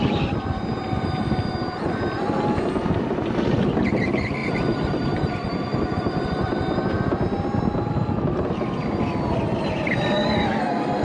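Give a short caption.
Electric go-kart's motor whining, its pitch rising and falling as the kart speeds up and slows, over a steady rumble of tyres and chassis.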